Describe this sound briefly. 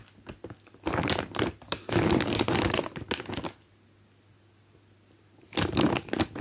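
Plastic bag of frozen chicken strips crinkling as it is handled and turned, in several irregular bursts with short quiet gaps between them.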